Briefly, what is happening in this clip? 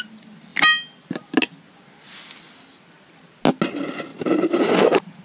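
Knocks and taps of the camera against a clear enclosure.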